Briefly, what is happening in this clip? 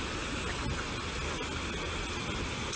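Garden hose spray nozzle jetting water with a steady hiss. A few short sharp sounds break through.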